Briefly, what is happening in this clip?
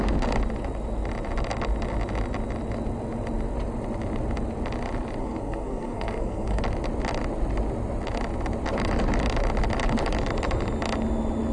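Car driving slowly, heard from inside the cabin: a steady engine hum and tyre noise, with thumps and rattles as it jolts over bumps in the road.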